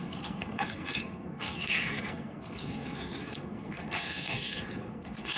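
Polymer Canadian banknotes rustling and crinkling as a stack of bills is fanned and sorted by hand, with a longer sliding rustle about four seconds in and quicker, louder rustles near the end.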